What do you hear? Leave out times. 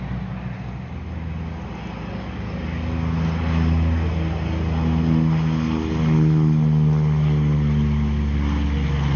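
P-38 Lightning warbirds' twin Allison V-12 engines running hard as the fighters roll past at speed on the runway.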